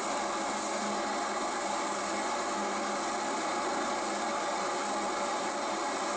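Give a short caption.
LNER K1 steam locomotive No. 62005 hissing steam steadily.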